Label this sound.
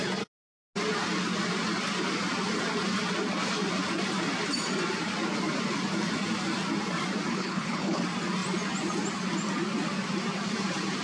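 ambient noise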